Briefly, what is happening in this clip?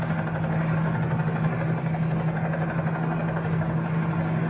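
Aircraft engine running steadily in the cabin during flight, a continuous loud drone with a strong low hum.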